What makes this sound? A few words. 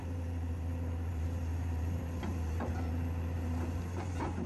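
excavator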